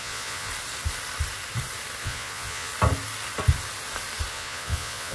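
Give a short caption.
Baby spinach sautéing in hot oil in a frying pan, a steady sizzling hiss.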